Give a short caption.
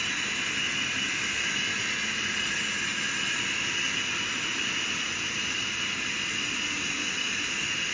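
N scale model train running steadily: the ESU LokSound DCC sound decoder in Kato EMD SDP40F diesel locomotives plays diesel engine sound through a tiny speaker, over the rolling of the passenger cars on the track.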